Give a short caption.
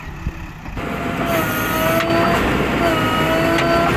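JCB 3DX backhoe loader's diesel engine running as the machine drives and digs, its sound changing abruptly a few times.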